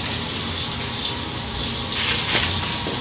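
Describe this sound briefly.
Food cooking on the stove: a steady low sizzling hiss.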